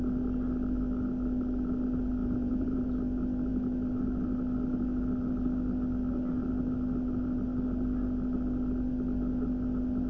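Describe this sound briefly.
A steady low hum with one constant tone and a low rumble beneath it, unchanging throughout.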